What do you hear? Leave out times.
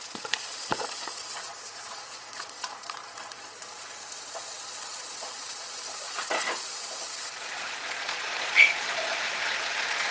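Diced onion frying in hot oil in a non-stick frying pan.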